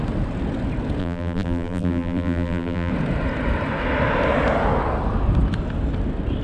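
Wind rumbling on the microphone of a moving bicycle, with a car passing in the oncoming lane: its tyre and engine noise swells to loudest about four seconds in, then fades.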